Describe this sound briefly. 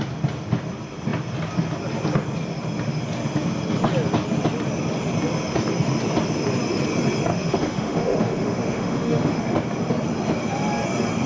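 Narrow-gauge steam train passing close by on a curve.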